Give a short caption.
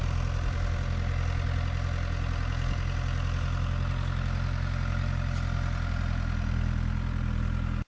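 An engine idling steadily with a low hum.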